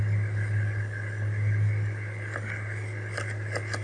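A computer mouse clicking about four times in the second half, over a steady low electrical hum and faint hiss.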